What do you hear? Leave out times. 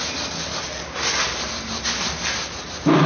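Graphite pencil scratching and rubbing across paper in quick back-and-forth hatching strokes, laying in a dark shaded background.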